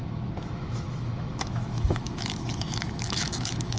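Foil trading-card pack wrapper crinkling and tearing as it is pulled open by hand: a run of small, irregular crackles that grows busier after the first second, with one soft knock about two seconds in.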